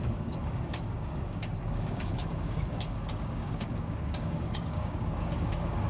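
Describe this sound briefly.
Vehicle engine running and the body rattling while driving slowly over a rough dirt track, heard from inside the cab, with frequent small knocks and clicks from the bumpy ride.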